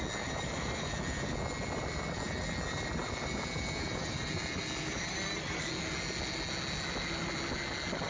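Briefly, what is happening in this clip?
Qingqi motorcycle rickshaw engine running steadily, a loud continuous engine drone.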